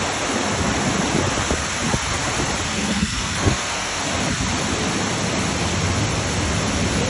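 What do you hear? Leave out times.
Looking Glass Falls, a waterfall, and the water rushing over the rocks at its base: a steady, loud, even rush of falling water.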